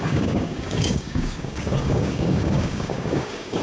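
Irregular scuffs and knocks of a climber's hands and shoes on the holds and panels of a bouldering wall, with one sharp knock about a second in.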